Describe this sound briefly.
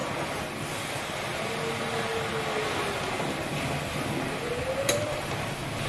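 Giant taro (mankochu) chunks frying in a kadai on a gas stove: a steady sizzling hiss.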